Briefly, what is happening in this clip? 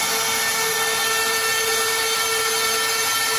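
CNC router's spindle running at a steady high whine as its quarter-inch bit cuts a circular profile groove into end-grain wood. The pitch holds steady throughout.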